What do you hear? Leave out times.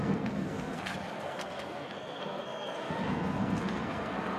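Ice hockey game sound: skates scraping on the ice and sharp clacks of sticks and puck over steady arena crowd noise.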